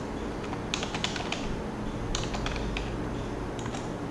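Computer keyboard typing: short runs of quick keystrokes with pauses between them, over a steady low background hum.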